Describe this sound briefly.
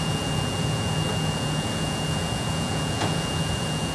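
Steady hum of shop machinery with a constant high whine, from the sheet-loading material handler and the CNC punch/plasma machine, with a few light knocks.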